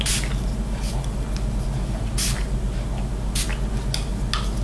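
A small fine-mist pump spray bottle of colour ink being pumped in a series of short, hissy sprays, unevenly spaced about half a second to a second apart. A steady low electrical hum runs underneath.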